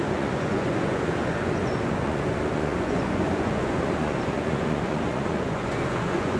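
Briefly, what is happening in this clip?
Ocean surf breaking and washing up a sandy beach: a steady rushing with no pauses.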